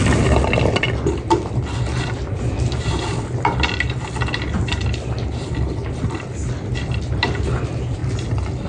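A utensil stirring food frying in a pan, with a few sharp clinks of metal against the pan.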